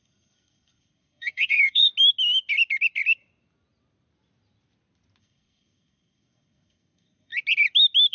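Orange-headed thrush singing: a two-second phrase of rapid, varied whistled notes about one and a half seconds in, then a pause, and another phrase near the end.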